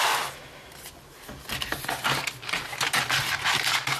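Plastic binder sleeves and paper rustling as the pages of a ring-bound cash binder are handled and turned: a brief rustle at the start, then a run of small clicks and taps.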